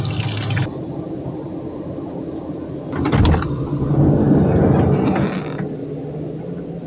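A sink tap runs water into a basin and stops about half a second in. A steady low hum from a small motor carries on, broken by a single sharp knock and a couple of seconds of rustling.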